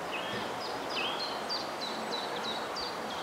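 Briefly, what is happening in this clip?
Wind blowing steadily through pine and blossoming apricot branches, an even rustling hiss.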